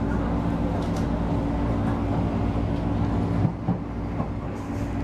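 MTR East Rail Line MLR electric multiple unit heard from inside the carriage while running at speed, with steady rail noise and a low hum. About two-thirds of the way through, the hum fades away and there is a short knock.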